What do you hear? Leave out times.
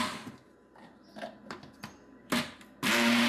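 Countertop blender mixing a thick cake batter.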